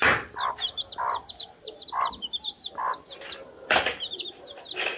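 Chicks peeping in a rapid run of short, high chirps, several a second, with a few low clucks from the mother hen in between. A brief, louder sharp noise comes about four seconds in.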